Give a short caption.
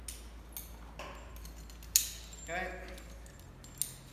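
Steel carabiners and rope-access hardware on a climbing harness clinking and clicking as they are handled and unclipped, with a handful of separate sharp clicks.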